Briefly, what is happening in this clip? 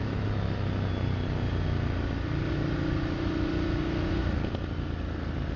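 Ducati Multistrada's V-twin engine running at low speed.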